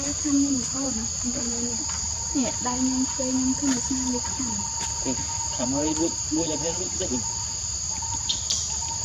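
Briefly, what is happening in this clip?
Steady, high-pitched drone of forest insects, as two unbroken bands of sound.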